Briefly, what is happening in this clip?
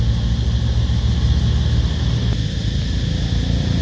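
Road traffic.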